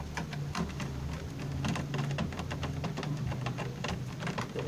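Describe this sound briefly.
Irregular light plastic clicks and taps as a hard drive is handled and seated in a Gateway laptop's hard-drive bay.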